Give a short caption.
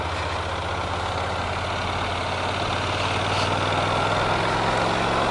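Honda NC750X motorcycle's parallel-twin engine running under way, with wind noise, its note shifting a couple of times as the speed changes.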